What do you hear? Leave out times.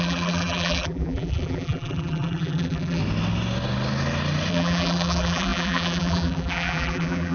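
Ford F-350's 6.2-litre gas V8 through a Gibson single swept side exhaust, accelerating hard: the engine note climbs and drops back at each upshift.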